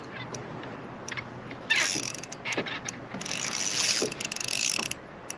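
Spinning reel working against a hooked fish: short bursts of ratcheting clicks and gear whirring as line is reeled in and pulled against the drag.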